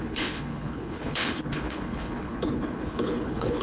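Two sharp knocks about a second apart, the second louder. Then a metal wire whisk begins lightly clinking against a glass bowl, with a faint ring.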